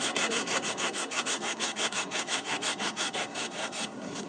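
Bahco Laplander folding saw cutting through a live green branch with quick back-and-forth strokes, about five a second. The strokes stop near the end.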